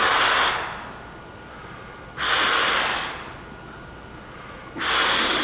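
A person breathing heavily, with three loud, rasping breaths about two and a half seconds apart, each lasting under a second.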